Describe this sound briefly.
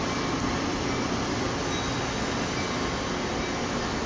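Metra commuter train with an F40PHM-2 diesel locomotive standing at the platform, giving a loud, steady rumble and hum.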